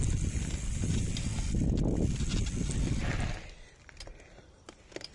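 Wind noise on the microphone and tyre rumble from a mountain bike riding a gravel dirt track. It drops off sharply about three seconds in, leaving only a few faint clicks and ticks.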